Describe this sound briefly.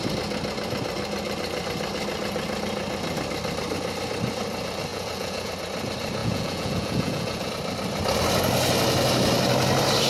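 Case 580 Construction King tractor-loader engine idling steadily.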